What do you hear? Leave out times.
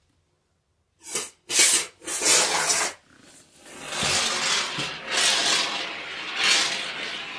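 Can of expanding spray foam being dispensed onto a subfloor.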